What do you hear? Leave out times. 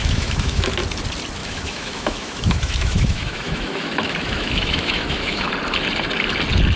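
Water from a garden hose running and splashing into a plastic tub of live yabbies as they are rinsed and the muddy water is tipped out.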